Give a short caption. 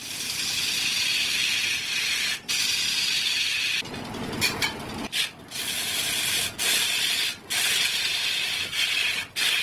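A long-handled turning tool scraping and cutting a large log spinning on a wood lathe: a loud, continuous hissing scrape as shavings peel off, broken by frequent brief gaps.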